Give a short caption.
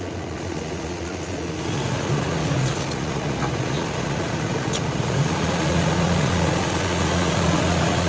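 Heavy machinery engine running steadily with a low hum.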